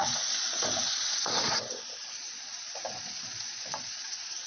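Vegetables frying in oil in a frying pan, sizzling while a spoon stirs them, scraping and tapping against the pan. The sizzle drops quieter about one and a half seconds in.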